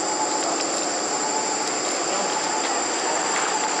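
Insects calling in a steady, high-pitched chorus.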